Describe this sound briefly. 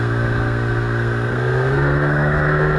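Small outboard motor driving a boat under way, running steadily.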